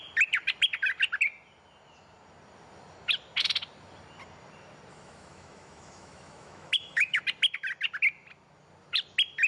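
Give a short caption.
Streak-eared bulbuls calling.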